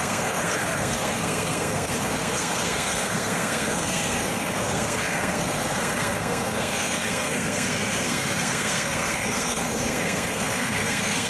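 Large heavy-lift helicopter idling on the ground with its rotors turning: a steady rush of turbine and rotor noise with a thin high whine held throughout.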